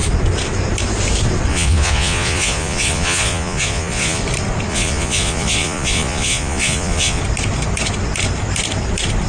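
Bicycle bottle dynamo spun by hand, its works clicking irregularly about three times a second over a low rumble, as it generates current to charge a phone.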